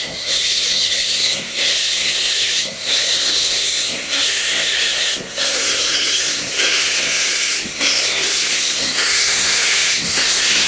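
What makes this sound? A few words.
steam locomotive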